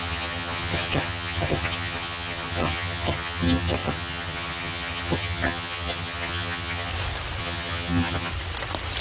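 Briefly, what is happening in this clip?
Rainwater dripping onto wet leaves and stones after a shower: scattered, irregular drip ticks over a steady hiss and low rumble.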